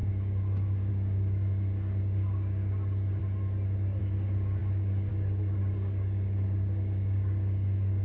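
Komatsu HD785-7 haul truck's V12 diesel engine idling steadily, heard from inside the cab as an even low drone.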